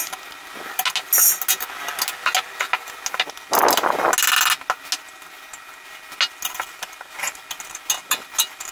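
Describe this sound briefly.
A metal hand tool clicking, tapping and scraping against an old copper box, with a faint metallic ring after the sharper knocks. Later comes a busier stretch of scraping and small ticks as small metal pins are worked out of the box.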